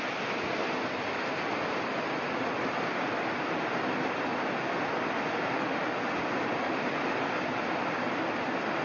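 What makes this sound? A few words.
water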